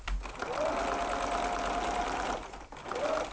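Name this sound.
sewing machine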